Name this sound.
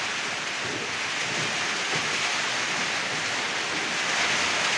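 rain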